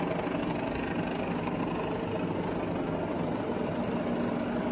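Sachman universal-head bed milling machine running with its spindle at low speed: a steady mechanical hum of the motor and spindle drive.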